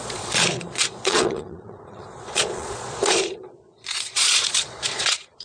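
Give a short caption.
Sharp clicks and cracks from a long-handled lever rivet gun setting a closed-end aluminum blind rivet in an aluminum boat hull, about nine in all.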